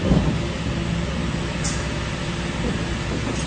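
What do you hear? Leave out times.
Hitachi Zaxis 470R hydraulic excavator's diesel engine running steadily under load while the machine swings and digs rock.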